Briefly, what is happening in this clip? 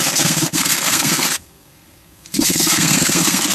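An epoxy resin ring rubbed by hand on black sandpaper, making a gritty scraping in runs of strokes broken by short pauses.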